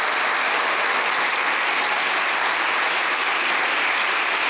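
Audience applauding: dense, steady clapping that holds at one level throughout.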